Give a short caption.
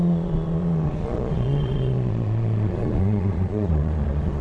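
Sport motorcycle engine heard from the rider's seat in town traffic.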